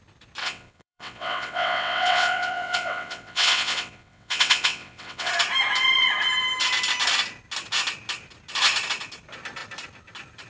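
A rooster crowing twice, each crow a held call of about a second and a half, some four seconds apart. Between and around the crows come repeated short creaks and thumps from the trampoline's springs and mat as someone moves on it.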